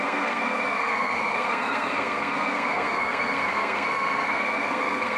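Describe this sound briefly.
Sage (Breville) Oracle Touch's built-in conical burr grinder running, grinding coffee beans straight into the portafilter: a steady motor whine over a dense grinding noise, its pitch wavering only slightly.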